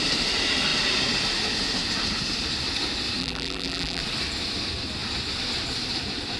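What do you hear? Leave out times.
KRL Commuter Line electric multiple-unit train pulling out of the station and running past close by. Its motors whine upward in pitch as it gathers speed, over a steady rumble of wheels on rail.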